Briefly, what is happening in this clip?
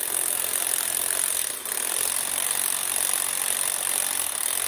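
Corded electric impact wrench hammering on the threaded rod of a coil spring compressor, compressing a strut's coil spring.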